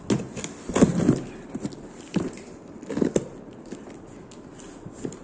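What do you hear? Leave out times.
Hands handling and picking at a taped cardboard shipping box: irregular knocks, scrapes and rustles, a few louder than the rest.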